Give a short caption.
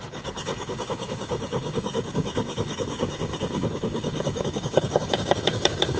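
A drawing stick in a holder scratching across paper in quick hatching strokes.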